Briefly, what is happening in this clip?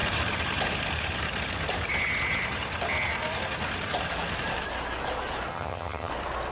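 Added city street ambience: a steady wash of traffic noise and crowd murmur.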